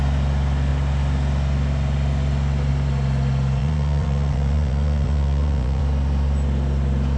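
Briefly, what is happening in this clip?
Kubota BX23S compact tractor's three-cylinder diesel engine running steadily with a low, even hum, as the machine works the backhoe.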